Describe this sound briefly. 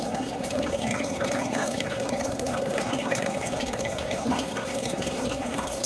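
Aquarium filter running: water trickling and dripping into the tank, with a faint steady hum and scattered small drip ticks.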